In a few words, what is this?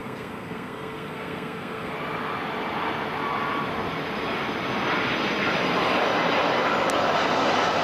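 jet airliner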